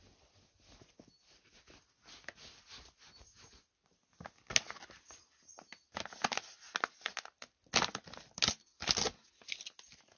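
Plastic jerky bag crinkling in the hands and being torn open at its top corner. A few faint crinkles at first, then a run of sharp, crisp crackles in the second half.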